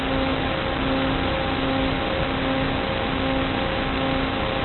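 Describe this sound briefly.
Steady hiss from an FPV video link's audio channel.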